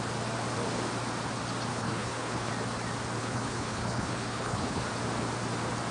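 Steady, even hiss like rain, with a constant low hum underneath.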